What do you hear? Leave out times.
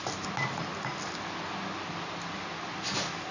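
A few light clinks and knocks as a small terracotta pot is handled on the table.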